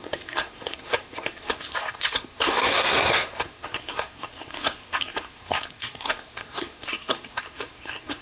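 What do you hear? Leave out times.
Close-miked eating of instant ramen noodles in spicy seafood broth.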